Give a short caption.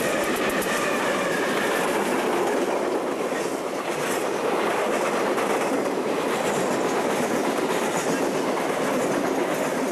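Diesel freight locomotive's multi-chime air horn sounding for the grade crossing: a long blast, a brief one.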